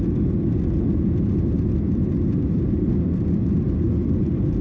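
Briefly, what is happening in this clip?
Steady cabin noise of a Boeing 737-800 in flight: the even, low rumble of its CFM56 engines and airflow heard inside the cabin, unchanging throughout.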